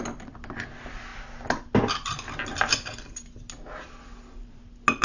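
Scattered light metallic clinks and clicks of lock-picking tools and a metal lock cylinder being handled, with a sharper click about four and a half seconds in.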